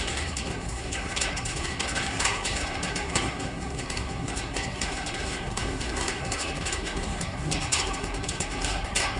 La Rochelle, France - Its raining
A constant rain is falling on La Rochelle this morning. Drops make percussive sounds on a metallic bench.